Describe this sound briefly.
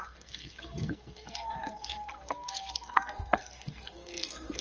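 Silicone spatula stirring cooked rice in a small rice cooker's non-stick inner pot: faint, irregular soft taps and scrapes.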